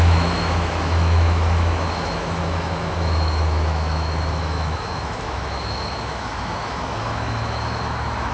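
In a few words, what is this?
insects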